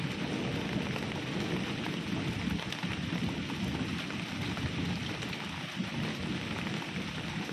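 Heavy rain falling steadily, with a continuous low rumble of thunder under it.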